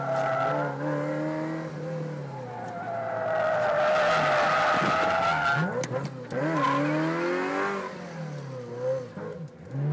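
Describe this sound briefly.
Ferrari 348's V8 heard from inside the cabin on track, revving up and falling back again and again through the corners.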